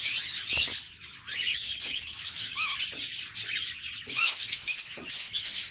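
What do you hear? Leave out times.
Many caged birds in an aviary chirping rapidly and continuously, high-pitched and dense, with an occasional sharp click.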